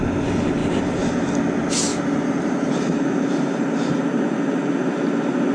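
A steady mechanical hum, with a short hiss about one and a half seconds in.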